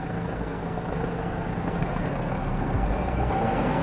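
Farm tractor engine running as the tractor pulls a seed drill and drives closer, growing louder over the last second or so.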